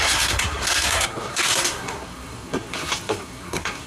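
Shoes knocking on the rungs of a wooden pull-down attic ladder as someone climbs it: a run of irregular light knocks and clicks.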